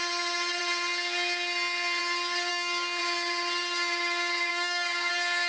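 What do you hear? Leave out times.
Handheld rotary tool running at high speed with a steady, high-pitched whine while trimming cured fibreglass.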